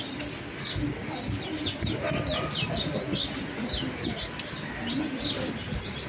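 Birds chirping faintly in the background, short high chirps several times a second. A soft knock about one and a half seconds in.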